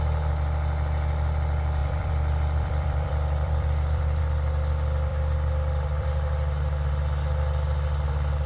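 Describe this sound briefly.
Maserati Ghibli SQ4's twin-turbo V6 idling steadily at its exhaust tips, still warming up after a cold start.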